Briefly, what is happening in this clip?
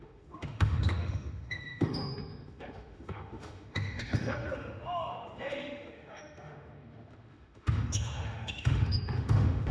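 A basketball dribbled and bouncing on a hardwood gym floor, mixed with short, high sneaker squeaks and players' calls, all echoing in a large hall.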